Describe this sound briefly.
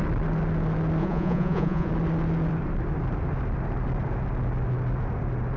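Ferrari 360 Spyder's V8 heard from inside the cabin in a tunnel.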